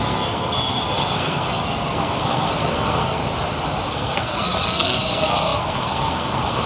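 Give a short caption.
Steady city road traffic of motorcycles and cars going by.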